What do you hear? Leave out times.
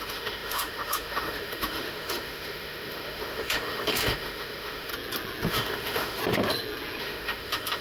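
Irregular clicks, taps and rattles of an Xbox 360 Trinity console's plastic shell and metal chassis being handled and taken apart by hand, with a few louder knocks scattered through.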